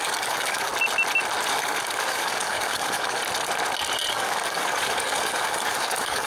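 Fish curry simmering in a steel pot over a campfire, heard as a steady hiss. Two sharp clinks of a spatula against the pot come about three and a half seconds in.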